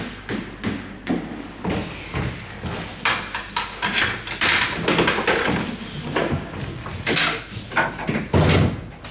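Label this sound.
knocks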